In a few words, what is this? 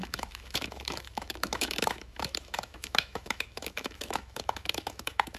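walnut beating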